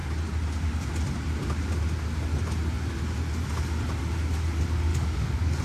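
Small tourist road train running steadily, heard from on board as a constant low rumble.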